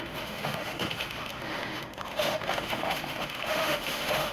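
Cardboard product box being handled and opened, with the card and the paper insert inside rubbing and crinkling. A sharp tap comes about a second in, then a run of small crackles.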